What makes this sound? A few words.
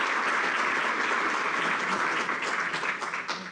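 applause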